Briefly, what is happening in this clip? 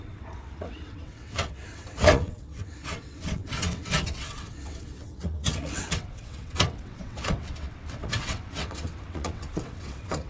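Irregular metallic clanks, taps and scraping as a new rear fuel tank strap is worked into place around the fuel tank and fastened.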